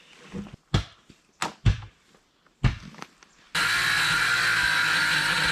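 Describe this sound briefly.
A few sharp knocks and taps.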